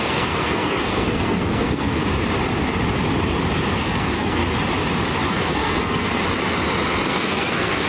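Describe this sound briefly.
Ocean surf: waves breaking and washing up the beach in a continuous loud rush, with no lulls.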